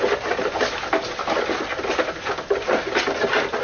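Stirring and working a gritty slurry of indigo compost, wood ash and lime in hot water inside a plastic jug: a continuous, irregular scratching and swishing.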